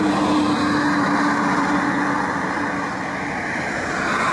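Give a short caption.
Highway traffic: motor vehicle engines running, their pitch rising and falling, over steady road and wind noise.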